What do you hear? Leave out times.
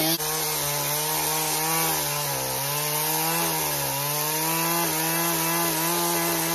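Two-stroke gas chainsaw running at high revs and cutting into a wooden log. Its engine pitch dips and recovers repeatedly as the chain bogs in the wood.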